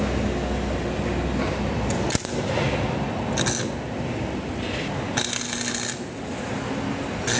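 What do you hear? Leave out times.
Stick (arc) welding: the electrode's arc crackling and sizzling as it welds inside the bearing bore of a forklift caster-wheel leg, in runs broken by short pauses.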